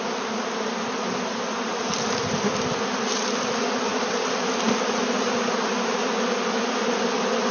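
Many honeybees buzzing in a steady, dense hum as they crowd over freshly extracted wet honey supers: a robbing frenzy on the leftover honey.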